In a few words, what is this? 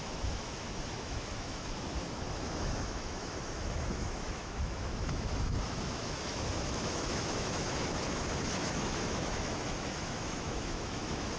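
ocean waves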